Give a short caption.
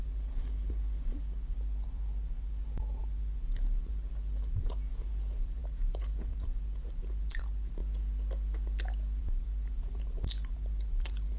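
Close-miked chewing of a thick edible-clay paste, with soft crunches and wet mouth clicks scattered through.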